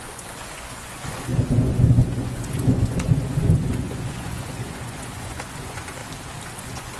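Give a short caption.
Heavy rain on a window, falling as a steady hiss.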